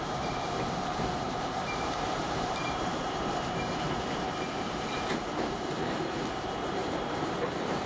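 R32 subway car running at speed, heard from inside the car: a steady rumble of wheels on rail with a steady tone through it and a few sharp clicks.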